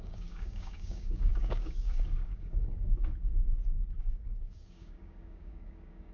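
Low rumble of a 2021 Tesla Model Y's tyres rolling slowly over a rough gravel track, heard inside the cabin. A few short knocks come through, and the rumble falls away about four seconds in.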